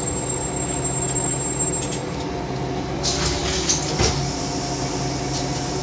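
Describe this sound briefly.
Solaris Urbino 12 city bus heard from inside the passenger cabin while driving.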